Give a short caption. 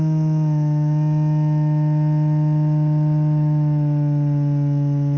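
Small brushless electric motor (RS2205 2300kv) spinning the propeller of an FPV foam plane, heard from the onboard camera: a steady, loud drone with a thin high whine over it, stepping slightly lower in pitch a few times as the throttle eases.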